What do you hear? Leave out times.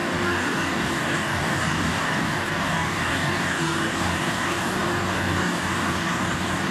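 Maxxi Bimo Evo Xtreme rice combine harvester's engine running steadily.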